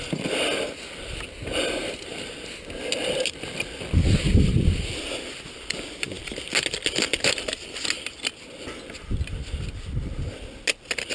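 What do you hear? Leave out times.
Ice axes and crampons striking and biting into waterfall ice, a string of irregular sharp hits with scraping and crunching between them.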